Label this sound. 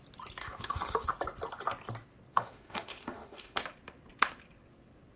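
pouring water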